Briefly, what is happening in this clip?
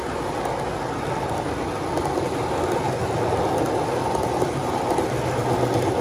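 HO-scale model freight train rolling past close by: the wheels of its boxcars run steadily over the track, with a faint hum underneath.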